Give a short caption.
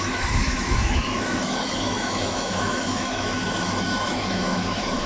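Spatula stirring thick sauce in a frying pan on a gas hob.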